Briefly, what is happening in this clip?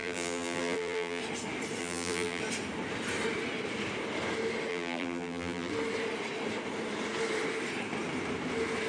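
Freight train cars rolling past close by: a steady loud rumble and rattle of wheels on the rails, with a held squeal and irregular clanks and clicks throughout.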